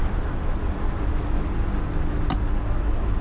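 Steady low vehicle rumble, with a single sharp click about two and a half seconds in.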